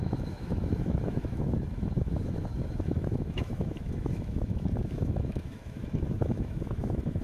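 Wind noise on the microphone of a camera carried on a moving bicycle: a steady low rumbling rush that dips briefly about five and a half seconds in.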